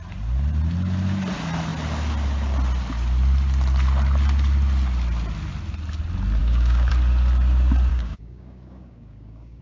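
Jeep Cherokee engine revving in three surges, rising and falling in pitch, as the 4x4 churns through a frozen mud puddle, with water and broken ice splashing around the tyres. Near the end the sound cuts off abruptly to a quieter, steady engine hum.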